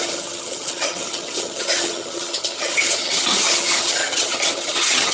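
Paper brochure rustling and crinkling as a baby grabs and turns its pages, in short irregular bursts. A short baby vocalisation about five seconds in, falling in pitch.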